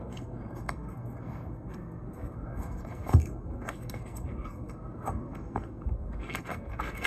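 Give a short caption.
Paper handling: book and magazine pages being turned and rustled, and sticky-note tabs peeled off and pressed onto a page. It comes as scattered short, crisp rustles with a few sharper ones.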